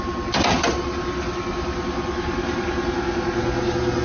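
Pickup truck hood latch released and the hood lifted: a few sharp clunks about half a second in. Then a steady hum with a held tone from the F-150's electric-conversion drive system under the open hood, growing a little louder near the end.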